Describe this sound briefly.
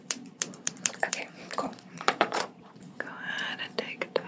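Rapid, irregular snips and clicks of haircut scissors and hair tools handled close to the microphone.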